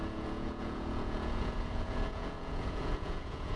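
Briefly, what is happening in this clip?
Triumph TR6 straight-six engine heard from inside the car, accelerating through the gears: the engine note climbs, drops back at each change and climbs again, several times over.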